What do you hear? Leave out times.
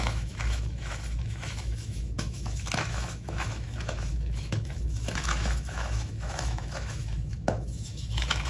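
Hands crushing and crumbling chunks of reformed gym chalk into loose chalk powder: a dense, irregular run of crisp crunches and crackles. A steady low hum runs underneath.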